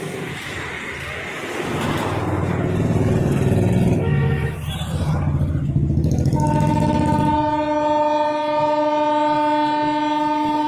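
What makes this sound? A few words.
train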